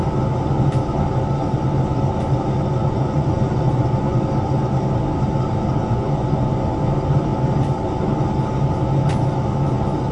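Steady low machine hum with an even hiss over it, and a few faint clicks.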